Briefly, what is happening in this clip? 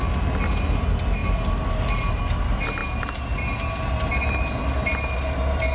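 A lashup of NYS&W diesel locomotives running past, their engines rumbling low while the wheels click regularly over the rail joints.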